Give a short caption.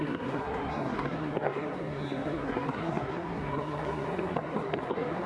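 Aerial fireworks going off continuously: a dense, steady wash of bursts and crackling with no single standout bang. A constant low hum runs underneath.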